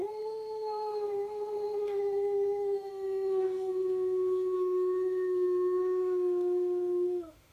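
A dog's single long howl, held at a nearly steady pitch for about seven seconds and sinking slightly lower before it stops abruptly; it is most likely a recording being played to the listening dog.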